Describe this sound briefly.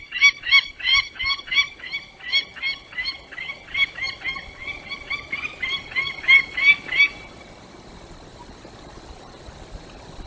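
Peregrine falcon alarm call.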